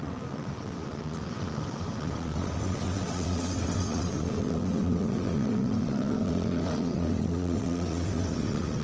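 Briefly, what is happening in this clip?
A motor vehicle's engine running steadily.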